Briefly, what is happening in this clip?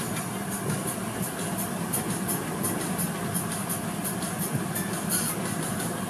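Automatic car wash heard from inside the car: steady water spray and wash-machine noise.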